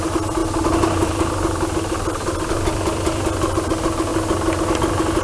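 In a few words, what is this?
motorcycle engine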